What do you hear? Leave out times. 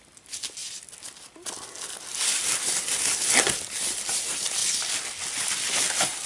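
Plastic bubble wrap crinkling and rustling as it is pulled off a PC power supply, in crackly bursts.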